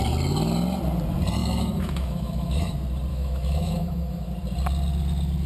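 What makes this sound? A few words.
jeep engine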